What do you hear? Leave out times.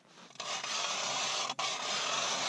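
Mora manual ice auger being cranked through lake ice.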